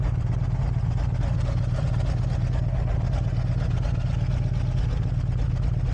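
Harley-Davidson Road Glide's V-twin engine idling steadily with a deep, even rumble.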